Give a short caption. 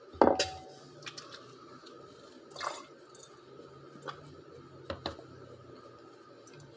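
Scattered light clinks and knocks of glassware over a faint steady hum.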